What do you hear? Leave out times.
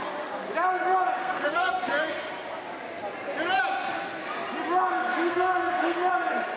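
High-pitched voices shouting short, repeated calls in a gym, not clear enough to make out as words.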